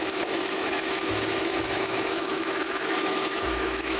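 Cutlets frying in a pan of tomato sauce, a steady loud sizzle, over the steady hum of a kitchen extractor hood fan.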